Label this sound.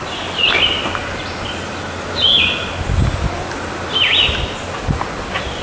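bird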